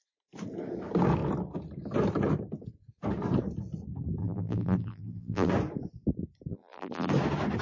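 Wheeled plastic trash bin rolled over concrete and pavement: a rough rolling noise in three stretches with short gaps, and a few knocks as the bin and its lid bump.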